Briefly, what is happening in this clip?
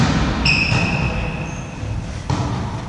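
A volleyball rally in a gym hall: the ball is struck several times by hands and forearms, each hit a sharp slap that echoes in the hall.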